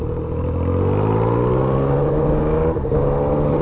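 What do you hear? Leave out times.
Yamaha MT-09's three-cylinder engine, with a remapped ECU, pulling away and accelerating.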